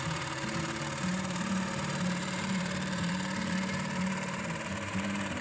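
Small petrol engine of a wooden river boat running steadily under way; the engine noise cuts off suddenly near the end.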